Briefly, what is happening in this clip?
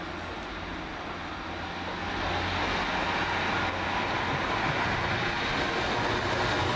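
Two coupled Class 153 diesel railcars pulling out and passing close by, their diesel engines running under power over the wheel and rail noise.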